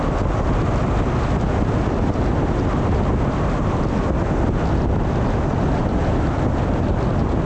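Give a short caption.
Steady road and wind noise of a car driving along, with tyre rumble low down and wind hiss on the microphone.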